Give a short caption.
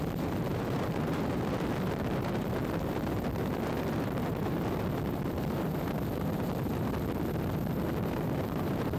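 Steady engine and wind noise on a camera mounted outside a helicopter, with wind buffeting the microphone and a faint high whine. It stays even throughout.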